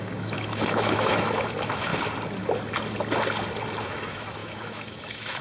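Water splashing and trickling around a kayak and its paddler, with sharper splashes about one second and three seconds in. It dies down just before the end.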